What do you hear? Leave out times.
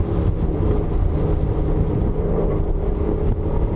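1979 Porsche 930 Turbo's air-cooled turbocharged 3.3-litre flat-six running hard, heard from inside the cabin.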